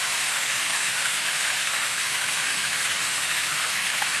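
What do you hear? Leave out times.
Shallow water running steadily along a narrow stone-walled irrigation channel, an even rushing hiss.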